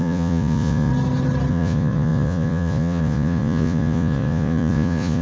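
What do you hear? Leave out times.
Inside a Volgabus 5270G2 city bus.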